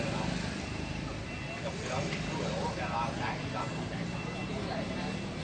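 Indistinct voices talking in the background over a steady low hum of street traffic.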